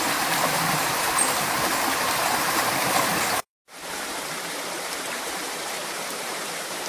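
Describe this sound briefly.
Steady running and splashing water of a koi and goldfish pond.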